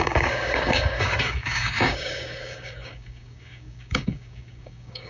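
Small cardboard box with a phone charger inside being handled and opened by hand. A quick run of light scrapes and clicks lasts about two seconds, then it goes quieter until one sharp click about three and a half seconds in.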